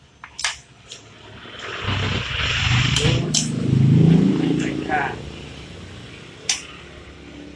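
Sharp metal clicks and clinks from pliers and an aluminium fibre optic cable clamp being worked by hand. A low rumble swells in the middle and fades out.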